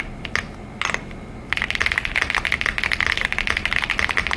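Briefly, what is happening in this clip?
Stock Rainy75 Pro mechanical keyboard with Cocoa switches being typed on fast, its keystrokes clicking in a dense, rapid run. A few single key presses come first.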